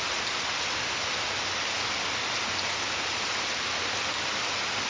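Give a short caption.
Steady rain falling on garden plants, lawn and a flagstone patio: an even, unbroken hiss with scattered drop ticks.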